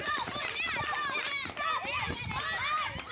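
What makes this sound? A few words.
children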